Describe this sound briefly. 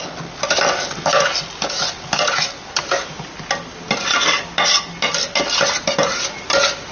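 Spoon scraping and clicking around the inside of a stainless steel saucepan as hot caramelised sugar and almonds are scraped out onto an oiled stone countertop, in quick irregular strokes.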